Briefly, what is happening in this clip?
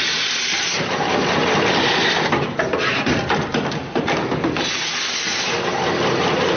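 Automatic 64-pin IDC cable connector crimping machine cycling.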